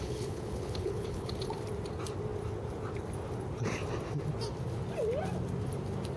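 A dog at play gives one short, sharp yelp about three and a half seconds in, and a moment later a brief whine that dips and then rises in pitch.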